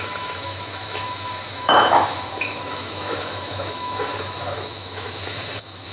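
Water poured faintly from a steel tumbler into batter in a stainless steel bowl, with one sharp metallic clink about one and a half seconds in and a few soft knocks after it.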